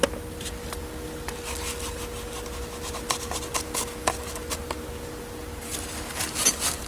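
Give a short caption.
Gloved hands firming gritty pebble potting mix around plants in a ceramic pot: scattered rustles, scrapes and small clicks of grit.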